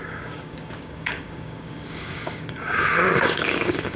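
A person slurping tea from a small tasting cup, a noisy sucking sip near the end. A single light click about a second in.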